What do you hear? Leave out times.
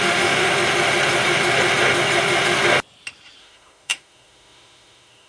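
Metal lathe running while a solid-carbide boring bar cuts out the bore of a stainless steel part, a loud steady machine drone.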